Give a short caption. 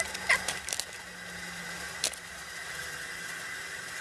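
Anycubic Photon resin 3D printer being stepped down in 0.1 mm increments to level the build plate. A steady high whine runs throughout.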